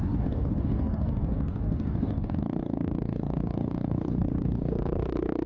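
Motorcycle engine running while riding, over steady wind and road rumble. The engine note steps up in pitch about four and a half seconds in and holds at the higher pitch.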